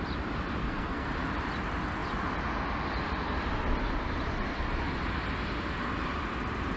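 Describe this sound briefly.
Jet engines of a taxiing four-engined Airbus A340-300 (CFM56-5C turbofans) making a steady, even rush.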